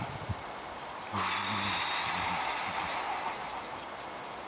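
A man's heavy, rasping breath, loudest about a second in and trailing off over the next two seconds, after a short softer breath at the start. A sharp click comes right at the end.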